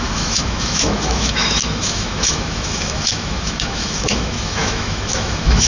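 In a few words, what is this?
hair combing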